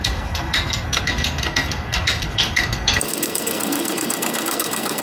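Hydraulic bottle jack on a 20-ton shop press being pumped to press the oil-seal sleeve onto the harmonic balancer, giving sharp mechanical clicks about four a second. About halfway through the clicking turns faster and more even.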